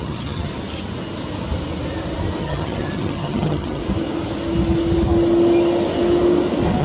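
Airbus A330-200 jet engines running as the airliner moves slowly down the runway: a steady jet noise that grows louder, with a steady hum coming in about four and a half seconds in.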